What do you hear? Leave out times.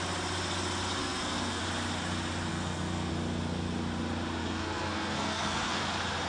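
A Class 150 diesel multiple unit's underfloor Cummins diesel engines working hard as the train pulls away and runs past, a steady low engine note under loud rushing and wheel noise.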